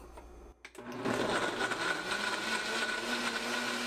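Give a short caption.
Breville Fresh & Furious blender running its preset smoothie cycle on frozen pineapple and mango.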